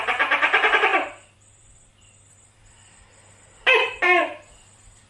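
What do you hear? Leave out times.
Tokay gecko calling.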